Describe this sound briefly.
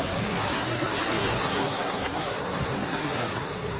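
Ocean waves washing onto a sandy shore.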